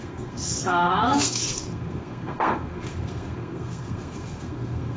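Seasonings shaken out of spice jars into a blender jar: short hissy rattles of powder and grains, with a single sharp click about two and a half seconds in.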